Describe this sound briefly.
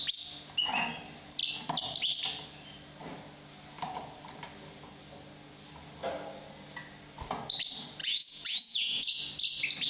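Young Algerian goldfinch singing.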